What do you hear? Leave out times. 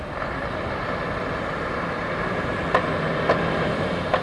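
Scania 124L 470 truck's inline-six diesel engine running as the tractor unit and semi-trailer drive slowly past.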